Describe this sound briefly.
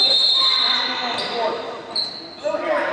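Basketball game sound in a large echoing gym: the ball bouncing on the hardwood court and spectators' voices calling out, with a few short, high whistle tones.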